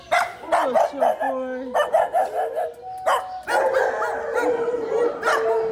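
Dogs whining and howling, with held, sliding cries overlapping, quick runs of short yips, and a few sharp barks.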